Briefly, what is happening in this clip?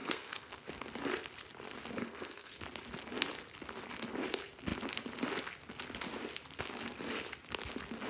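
Hands squishing, stretching and folding foamy slime in a glass dish: a continuous run of small sticky crackles and pops.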